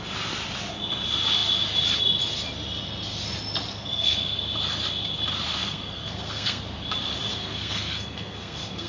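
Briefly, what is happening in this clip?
Steel hand trowels scraping and smoothing screeding paste across a wall in repeated irregular strokes.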